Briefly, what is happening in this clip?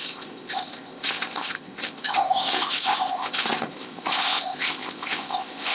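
Clear plastic packaging crinkling and rustling in irregular bursts as a boxed hair tool is unwrapped and handled.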